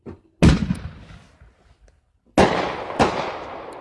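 Fireworks going off: a loud bang about half a second in, then two more close together about half a second apart near the end. Each bang trails off in a fading hiss.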